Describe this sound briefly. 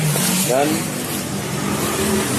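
A motor vehicle's engine running with a steady low hum.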